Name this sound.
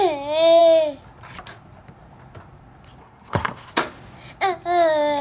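toddler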